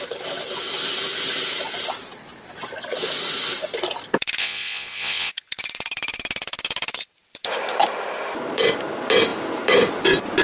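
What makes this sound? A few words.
hammer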